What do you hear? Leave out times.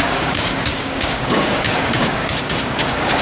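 Plastic-gloved hands slapping and patting a large mass of twisted-doughnut dough on a flour-dusted wooden board.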